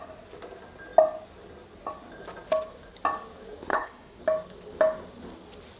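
A spatula scraping and knocking roasted cashews and almonds across a ceramic-coated frying pan to tip them out: a run of about ten short knocks, roughly two a second, each with a brief ring from the pan, then a louder noisy burst near the end.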